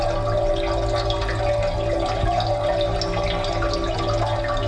Al Quoz - Dubai - United Arab Emirates - Fountain in the Court Yard (contact Microphone)
Small fountain in the middle of the complex known as the "Court Yard". Recorded using a Zoom H4 and Cold Gold contact microphone. "Tracing The Chora" was a sound walk around the industrial zone of mid-Dubai.
16 January 2016